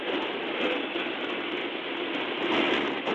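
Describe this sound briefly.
Shortwave radio receiver tuned to KBS Hanminjok on 6.015 MHz: a steady hiss full of crackling static, with a narrow, muffled sound that stops above about 4 kHz. The signal is weak and rated 32232 on the SINPO scale, meaning heavy interference and fading, so no programme stands out clearly through the noise.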